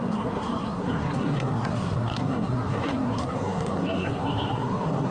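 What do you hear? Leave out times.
Songbirds chirping now and then over a steady low background rumble.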